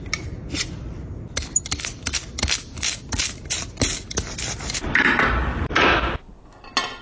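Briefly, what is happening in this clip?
Letterpress ink being worked on a metal ink slab: a hand brayer rolled back and forth through tacky ink, with a run of short sticky crackles and scraping strokes that come faster and louder as it goes.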